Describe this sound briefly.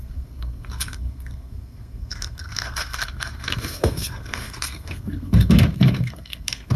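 A cat chewing and crunching dry kibble, a run of small crisp crunches.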